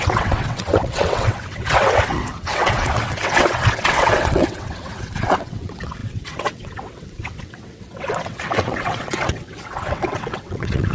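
Shallow muddy water splashing and sloshing as a person wades and works their hands through it, in irregular bursts that are busiest in the first half and ease off for a few seconds before starting again.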